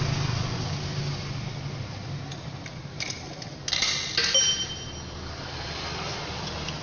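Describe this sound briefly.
Sharp metallic clinks with a short ring.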